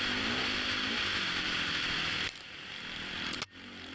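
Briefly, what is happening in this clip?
Yamaha YZ450F four-stroke single-cylinder dirt bike engine running under changing throttle, its pitch wavering, with wind rush over a helmet-mounted microphone.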